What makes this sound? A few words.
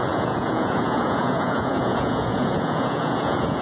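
wind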